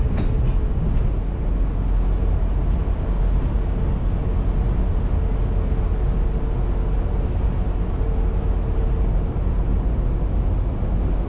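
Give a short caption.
Scania N230UD double-decker bus heard from inside the lower deck while on the move.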